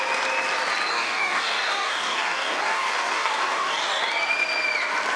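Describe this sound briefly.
A theatre audience and the performers on stage applauding steadily.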